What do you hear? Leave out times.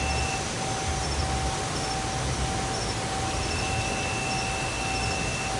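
Night insect chorus: crickets chirping in a rapid, even high pulse, over a steady low hum.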